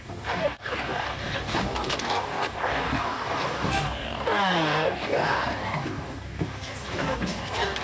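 Steady low hum of a fishing boat, with wind and water noise. About four and a half seconds in, a man lets out one drawn-out exclamation.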